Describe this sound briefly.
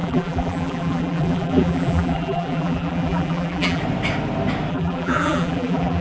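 MRT Kajang Line train running along an elevated viaduct, heard from inside the front car: a steady rumble of wheels on rail under a constant hum.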